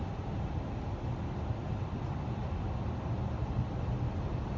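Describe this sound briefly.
Steady road and engine noise heard inside a car cruising at freeway speed, a constant low rumble that does not change.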